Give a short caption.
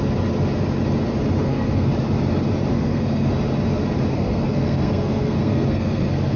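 Steady drone of a tracked tractor's engine and running gear, heard from inside its cab as it drives across the field at an even pace.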